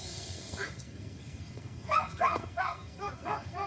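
A beagle giving a quick series of short, high yips, about eight in under two seconds, starting about halfway through, after a single yip near the start.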